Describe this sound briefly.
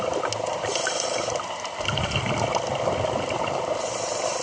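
Scuba diver breathing through a regulator underwater: a short hiss of inhalation.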